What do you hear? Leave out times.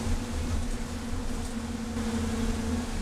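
Cabin noise inside a 2012 Nova LFS city bus under way on a wet road: a steady low engine and drivetrain drone with a constant hum over it, and road and tyre noise.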